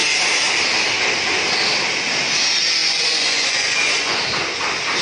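Hand-held metal-cutting torch hissing as it cuts sheet metal, a steady hiss that swells and eases a few times.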